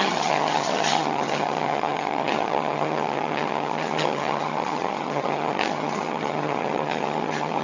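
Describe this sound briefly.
Running sound inside a JR Kyushu 303 series electric train's motor car (Hitachi IGBT VVVF drive) under way: a continuous rumble with steady motor tones and wheels clicking irregularly over the rails.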